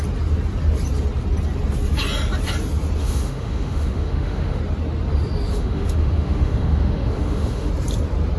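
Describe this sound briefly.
Steady low road and engine rumble inside a moving vehicle's cabin as it drives along city streets and over a bridge.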